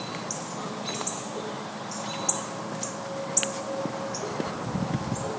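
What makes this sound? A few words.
bird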